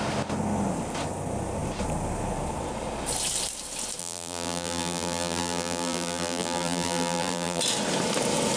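A steady low hum. About three seconds in, hot oil in a steel wok starts sizzling as chopped vegetables go in, and the sizzle carries on steadily.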